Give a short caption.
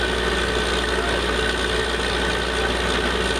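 Truck-mounted borewell drilling rig and its diesel-driven air compressor running steadily during drilling.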